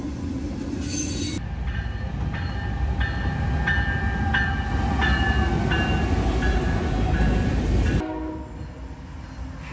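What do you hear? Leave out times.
GE ET44AC diesel-electric locomotives passing.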